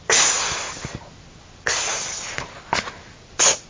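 A woman voicing the phonogram sound for the letter x, a voiceless hissed 'ks', twice, each lasting under a second. Near the end comes a short, sharp 't' for the letter t.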